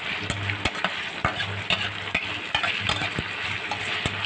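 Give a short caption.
Sliced onions sizzling in hot oil in a nonstick frying pan, stirred with a spatula that clicks and scrapes against the pan many times.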